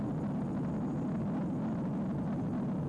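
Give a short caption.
Puma helicopter in flight, heard from inside the cabin: a steady, loud, deep rush of rotor and engine noise that does not change.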